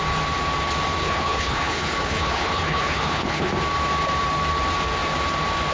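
Steady hiss and low hum, fan-like, with a thin steady high whine running through it. About three and a half seconds in come a few soft scrapes and knocks as thick canned chili is scraped out of the can with a silicone spatula.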